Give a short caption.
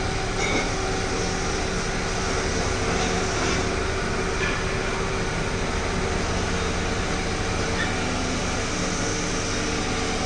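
Steady mechanical drone with a low hum and a few faint steady tones.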